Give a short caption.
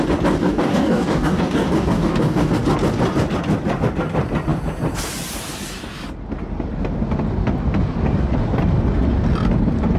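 Narrow-gauge Baldwin C-18 2-8-0 consolidation steam locomotive working a train: a loud, dense run of exhaust and rolling noise.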